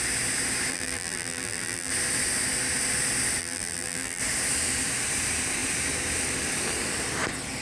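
TIG welding arc at about 130 amps on a Hastelloy C-276 pipe during a fill pass: a steady, even hiss. About seven and a half seconds in there is a sharp click, and the sound drops to a quieter hiss as the arc goes out.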